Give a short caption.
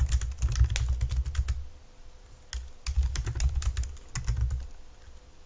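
Typing on a computer keyboard.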